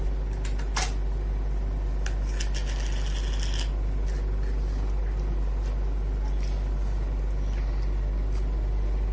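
A small plastic slime tub is handled and opened, with a few sharp plastic clicks about half a second in and a crinkly rustle of plastic from about two and a half to three and a half seconds in. A steady low hum runs underneath.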